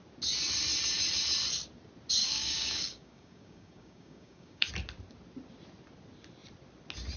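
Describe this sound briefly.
Small geared DC wheel motors (GeekServo) of a LEGO Technic robot car whirring in three short bursts as the car drives and turns. Later come a few sharp clicks and a brief rattle.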